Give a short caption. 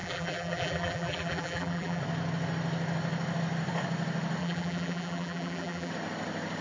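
Engine of a Plymouth industrial switcher locomotive running as it moves along the track.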